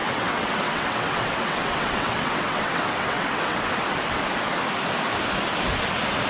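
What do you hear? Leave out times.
Water pouring steadily over a low concrete weir, a constant rushing noise.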